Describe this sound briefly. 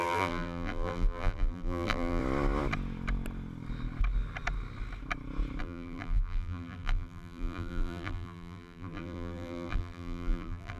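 SSR150 pit bike's single-cylinder four-stroke engine revving up and falling back again and again while riding a dirt trail, with rattles and knocks over the bumps.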